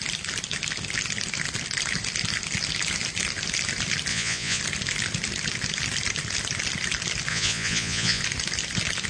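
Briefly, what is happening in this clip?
A large choir imitating rain with their hands: a dense patter of many tiny clicks that grows steadily louder and fuller, like a light shower building into heavy rain.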